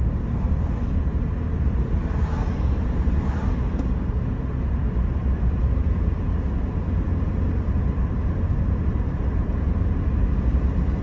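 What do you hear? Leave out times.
Car cabin noise as the car pulls away from a stop.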